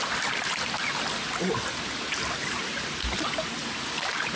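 Long-finned eel thrashing in a shallow rock pool, water splashing and sloshing irregularly over the steady wash of creek water, with a sharper, louder splash near the end.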